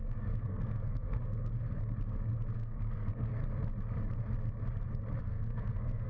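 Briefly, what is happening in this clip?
Steady, loud rumble of riding recorded on a mounted camera: wind and road noise with a low hum, unbroken throughout.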